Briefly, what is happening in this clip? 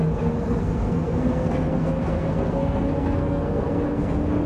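Electric tram running on its rails and picking up speed, its traction motors whining in tones that rise slowly in pitch over a steady rumble of wheels on track, with a few short clicks.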